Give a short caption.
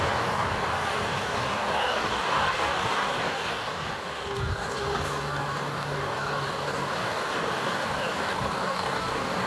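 Scania R560 hooklift truck's V8 diesel running as the truck manoeuvres slowly on gravel.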